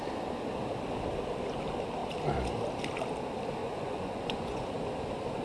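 Shallow river current running steadily over stones, a constant rushing hiss, with a few faint clicks scattered through it.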